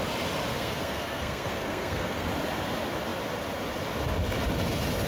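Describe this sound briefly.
Sea surf: small waves breaking and washing up a sandy beach as a continuous rush of foaming water.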